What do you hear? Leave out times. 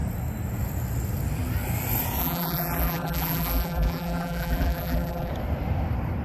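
Brushless electric motor of a 6S Redcat Volcano RC truck whining as it speeds across the lot, the pitch rising and falling with throttle, over a steady low rumble.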